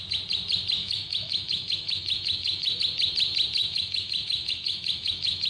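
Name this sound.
prinia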